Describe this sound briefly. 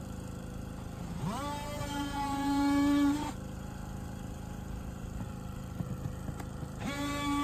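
Handheld cordless power tool cutting into the coated roof surface around a scupper, giving a steady high buzz in several bursts.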